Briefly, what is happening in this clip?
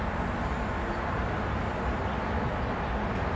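Steady outdoor wind and background noise on the microphone.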